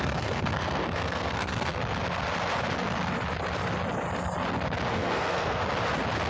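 Motorboat under way, its engine humming steadily beneath heavy wind noise on the microphone.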